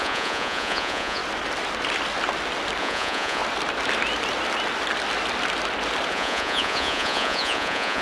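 Steady rushing noise of running water, with brief high bird chirps several times, most clustered near the end.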